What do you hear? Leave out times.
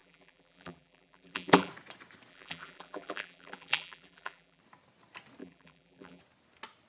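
Metal hand tools clanking and clicking under the hood as a half-inch socket bar is fitted and worked on a tight bolt. The knocks come at irregular intervals, with four sharper ones spread through.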